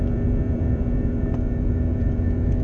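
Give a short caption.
Airbus A321 jet engines and airflow heard inside the cabin during the climb after takeoff: a steady, loud roar with a hum of several held tones on top.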